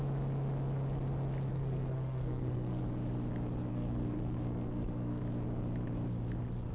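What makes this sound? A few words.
car engine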